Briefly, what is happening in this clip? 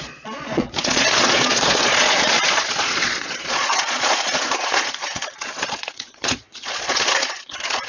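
Light handling of trading-card boxes and cards.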